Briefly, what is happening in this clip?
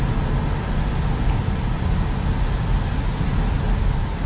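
Steady road and engine noise heard inside a car's cabin while cruising at highway speed: a low, even rumble of tyres and engine.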